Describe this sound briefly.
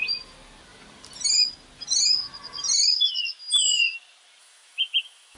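Birds chirping.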